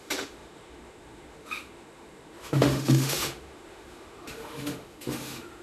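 Stainless steel bowls and plates clinking and knocking as they are handled and set down, a couple of them ringing briefly. The loudest is a scuffing thump about three seconds in, followed by a few softer knocks.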